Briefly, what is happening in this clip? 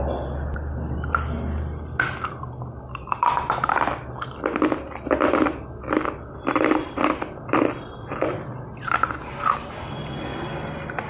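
Ice cube sticks bitten off with sharp cracks and crunched between the teeth in runs of chewing, with short pauses between bites.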